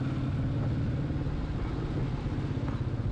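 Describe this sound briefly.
Royal Enfield Meteor 350's single-cylinder engine running steadily while the motorcycle is ridden.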